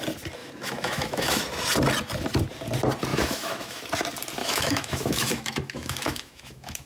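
Crinkling plastic wrap and cardboard packaging being handled and torn while a trading-card box is opened, with scattered sharp clicks and rustles. It falls quiet for about a second near the end.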